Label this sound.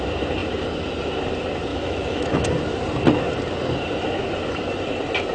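passenger train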